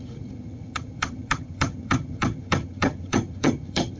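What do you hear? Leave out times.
Tack hammer tapping brads into an upholstered panel on a chair arm.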